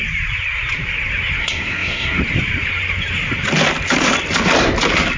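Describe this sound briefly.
A large flock of broiler chickens packed in a poultry shed, making a steady din of calls and movement.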